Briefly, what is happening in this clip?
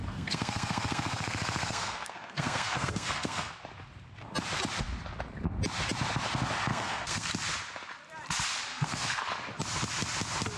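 Close automatic gunfire in a firefight: several rapid bursts of rifle and machine-gun fire with short pauses between them.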